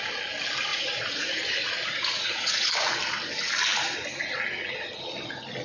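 Water running from a tap into a bathtub as a newly installed centralized water heater is tested, a steady rush that briefly grows louder twice near the middle.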